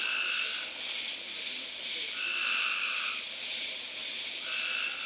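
Dense night chorus of calling frogs, swelling about every two seconds over a steady, fast-pulsing high trill. No firework bangs.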